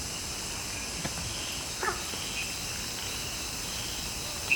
種瓜路 桃米里, Puli Township - bamboo forest
Sound of insects, Frogs chirping, bamboo forest
Zoom H2n MS+XY